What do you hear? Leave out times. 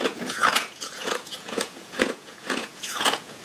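Clear ice cubes being bitten and chewed, close to a clip-on microphone.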